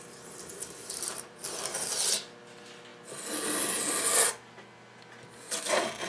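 Hand plane shaving wood in four strokes of about a second each, trimming overhanging veneer flush along the edge of a drawer front. The last two strokes are the loudest.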